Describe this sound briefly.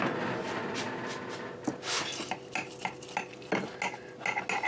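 Kitchen knife cutting chili cheese dogs in a glass baking dish.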